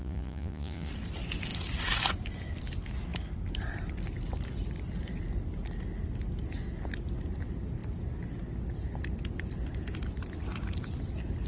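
Kitten chewing and smacking on soft wet cat food in a plastic bowl, a steady run of small wet clicks. A brief louder rustle about one and a half seconds in.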